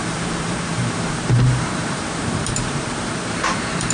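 A few faint, scattered clicks of a computer mouse, most of them in the second half, with one soft low thump about one and a half seconds in.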